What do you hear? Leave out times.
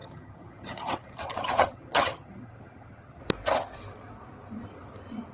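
Kittens scrambling and wrestling on a wooden shelf and cloth, giving irregular clicks, taps and scuffles from their paws and claws. The scuffling comes in denser flurries a few times.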